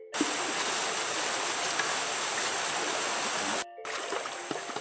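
Steady rush of a flowing jungle stream, cut off abruptly twice. It is louder between the two cuts and a little quieter after the second, with a few faint ticks over it.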